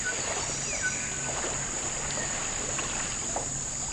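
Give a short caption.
Night rainforest ambience: insects droning steadily at a high pitch over light water lapping and splashing as an animal swims.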